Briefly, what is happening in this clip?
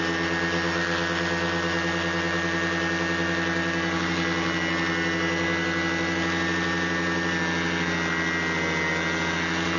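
Paramotor engine and propeller running steadily on the ground.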